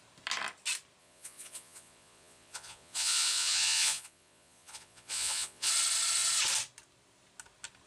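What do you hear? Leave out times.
Cordless impact driver running screws into a chainsaw's plastic starter cover.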